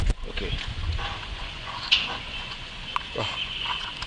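Short spoken remarks in French ("OK", "Bah") with a low rumble on the microphone and a few clicks at the start, and a thin, steady high tone through the second half.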